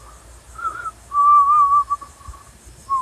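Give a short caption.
A person whistling a slow tune: a long string of clear single notes, some short and some held with a slight waver, moving up and down between pitches. Wind rumbles on the microphone underneath.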